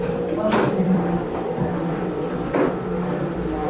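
Two sharp knocks about two seconds apart, over a steady low hum.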